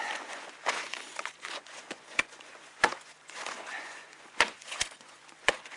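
Dry pine wood being broken and handled by hand: about half a dozen sharp snaps of twigs and branches at irregular intervals, with crunching and rustling in between.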